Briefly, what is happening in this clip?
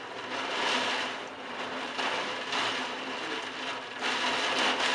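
Heavy wind-driven rain of a thunderstorm pouring onto roof tiles, a dense steady hiss that swells and eases several times with the gusts.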